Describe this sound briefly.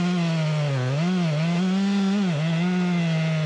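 Petrol chainsaw cutting into a tree trunk.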